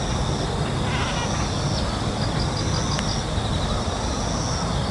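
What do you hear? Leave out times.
Insects chirping.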